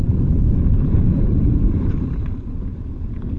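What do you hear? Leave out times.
Wind rushing over the microphone and the low rumble of mountain bike tyres rolling fast over a dirt singletrack, with a few faint knocks from bumps in the trail.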